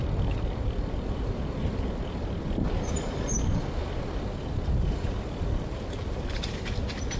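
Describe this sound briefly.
Outdoor city ambience.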